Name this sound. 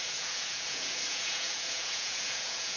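hiss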